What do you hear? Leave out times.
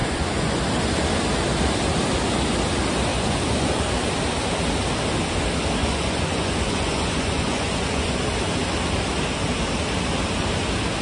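White water rushing over a river weir and rocky falls: a steady, even rush of falling water.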